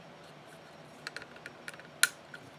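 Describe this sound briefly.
Light clicks and taps of a plastic Raspberry Pi case being handled and turned over in the hands.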